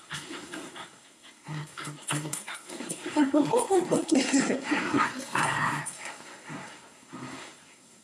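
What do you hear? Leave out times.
Two puppies growling in play as they tug a rope toy between them, with scuffling and shuffling on the carpet.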